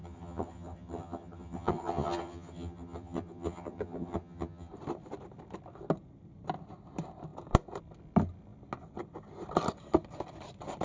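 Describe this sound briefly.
Cardboard box of plastic building bricks being handled and opened, with light clicks and scrapes.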